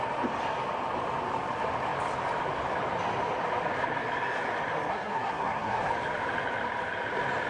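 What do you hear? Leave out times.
Model diesel locomotive running slowly on a model railway layout, a steady train-like hum with a held tone.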